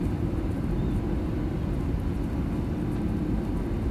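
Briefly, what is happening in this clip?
Steady cabin noise inside an Airbus A320-200 descending on approach: a deep, even rumble of the jet engines and airflow past the fuselage, with a faint steady hum.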